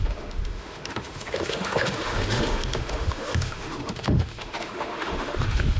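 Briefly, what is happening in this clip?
Kayak being paddled through flooded brush: a paddle dipping and splashing in the water, with twigs and branches scraping and snapping against the hull and paddle.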